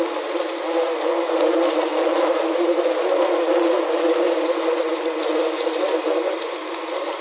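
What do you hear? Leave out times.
Many wasps buzzing inside a plastic wasp trap, picked up through a contact microphone clipped to the trap: a dense, wavering drone with scattered faint ticks.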